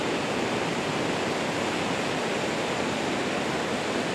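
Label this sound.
jet engine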